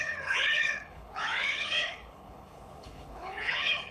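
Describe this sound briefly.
Domestic cat meowing again and again, about six drawn-out meows that rise and fall in pitch.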